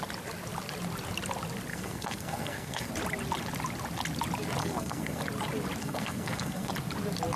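Lake water lapping at the shore in small, irregular splashes over a steady low background.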